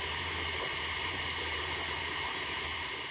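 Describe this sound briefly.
Steady hiss with a low hum, the background noise of old camcorder tape audio with nobody speaking.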